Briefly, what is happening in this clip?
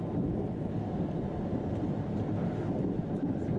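Running noise inside a Chiba Urban Monorail Urban Flyer 0 series suspended monorail car under way: a steady low rumble of the rubber-tyred bogies in the overhead guideway.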